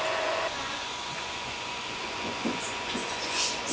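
Creality Ender-3 V2 3D printer running, with a faint steady whine that steps up to a higher pitch under a second in, over a low even hum.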